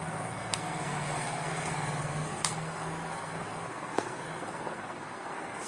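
Steady background hiss with a low hum that fades out about halfway, broken by four sharp slaps of hands striking together during sign language.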